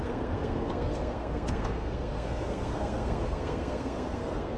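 Steady rumble of wind on the camera microphone and tyres rolling over asphalt as a mountain bike is ridden along a street, with a few faint rattling clicks about one and a half seconds in.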